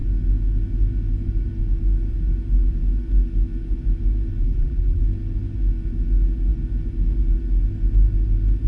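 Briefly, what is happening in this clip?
Steady low rumble inside the cabin of a Boeing 757 taxiing on the ground, its engines at low power, with a faint steady hum running through it.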